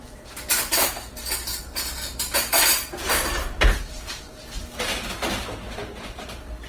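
Kitchen clatter of dishes and cutlery: scattered clinks and knocks with a few short scrapes, the sharpest knock about three and a half seconds in.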